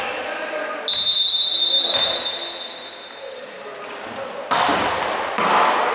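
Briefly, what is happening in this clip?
Volleyball being hit during a rally, with sharp impacts echoing in a sports hall.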